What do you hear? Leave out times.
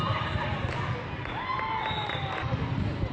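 Volleyball hall din echoing in a large indoor space: many players and spectators calling out and chattering over one another, with a few sharp ball strikes standing out.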